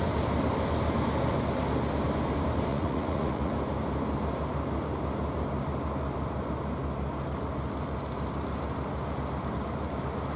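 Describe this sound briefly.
Engine of a large wooden fishing boat running steadily with a low, even hum, easing off slightly as the boat moves away, over the wash of surf.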